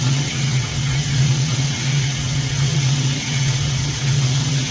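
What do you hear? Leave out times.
CNC-converted Grizzly G0704 mill cutting aluminium with mist coolant: a steady hiss from the coolant spray over the steady hum of the belt-driven 2.2 kW water-cooled spindle.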